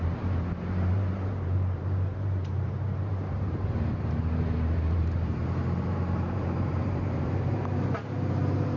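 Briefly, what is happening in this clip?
Diesel engines of stopped, loaded Hino trucks idling with a steady low hum.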